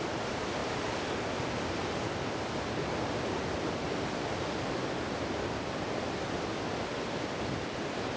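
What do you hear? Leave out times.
Ocean surf breaking and washing onto the shore in a steady, continuous rush.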